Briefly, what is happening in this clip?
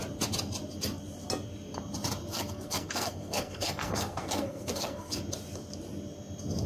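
Kitchen knife peeling strips of skin off eggplants.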